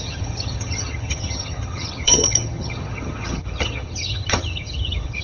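Sharp metallic clinks of a hand wrench working on the steel bolts of an ATV's engine and transfer case, a handful of separate clicks with the loudest cluster about two seconds in. Birds chirp faintly in the background.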